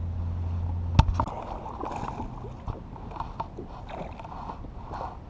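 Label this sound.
fish splashing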